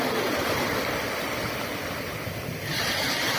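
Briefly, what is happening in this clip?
Sea waves breaking on a beach.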